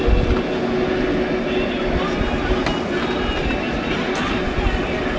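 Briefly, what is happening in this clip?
Indistinct distant talk over a steady background hum, with a few faint clicks as shirts on hangers are pushed along a metal clothes rack.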